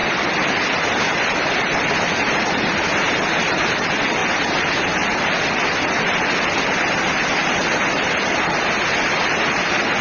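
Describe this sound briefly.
Heavy rain falling in a steady, unbroken hiss.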